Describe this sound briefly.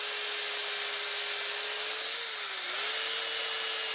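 Power drill with a sanding disc sanding a carved wooden guitar body: the motor whines steadily under the hiss of the abrasive rubbing on the wood.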